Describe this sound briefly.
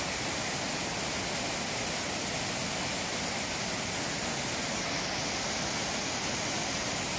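Limestone cascade waterfall rushing steadily over its many tiers.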